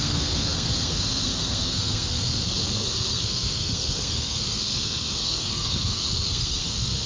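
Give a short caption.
Cicadas buzzing in a steady, high-pitched chorus, with a low rumble of street traffic underneath.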